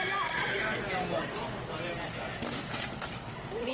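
A few soft knocks of a Paso Fino stallion's hooves shifting on a gravel yard, under faint voices of people nearby.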